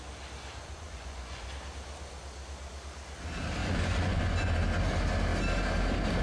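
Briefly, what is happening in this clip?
Freight cars rolling by at a low level.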